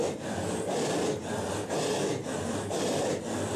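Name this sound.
group chant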